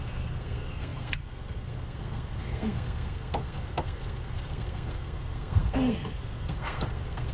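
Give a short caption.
Wrench and socket work on the J35 V6's cylinder head bolts: scattered sharp clicks and knocks of the tool on metal.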